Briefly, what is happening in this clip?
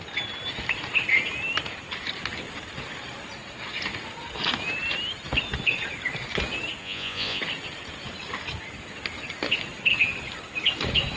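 Birds chirping and calling in short rising and falling notes, faintly, with scattered soft clicks and rustles from leafy vegetable plants being pulled and handled.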